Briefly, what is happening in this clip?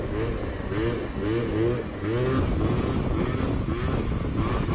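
Pre-bug Yamaha Zuma scooter's small two-stroke engine, fitted with a Malossi 70 cc kit and Malossi expansion pipe, under way with the throttle worked on and off.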